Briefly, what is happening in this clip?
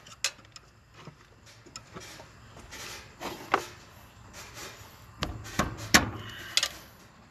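Irregular knocks, clicks and clanks of hand tools working on metal parts of a zero-turn mower's steering linkage while its steering dampener is being removed.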